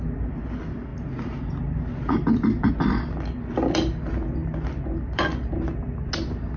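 Close-miked chewing of a mouthful of cereal and milk, with a metal spoon clinking sharply against a glass bowl a few times as it stirs and scoops the cereal.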